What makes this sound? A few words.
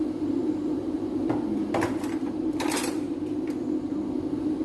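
kitchen sounds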